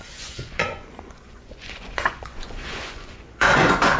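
Pastry brush spreading melted butter around a cast iron skillet: soft, faint scraping strokes with a couple of light clicks. Near the end there is a sudden, louder burst of rustling noise lasting under a second.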